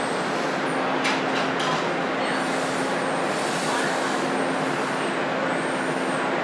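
A Toronto TTC T1 subway train running through the station: a steady rumble and low hum, with high-pitched wheel squeal that rises and falls three times and a couple of sharp clicks about one and a half seconds in.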